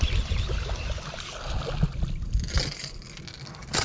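Water splashing and sloshing beside a jon boat as a small bass is reeled to the boat on a topwater lure, with a short, louder splash near the end.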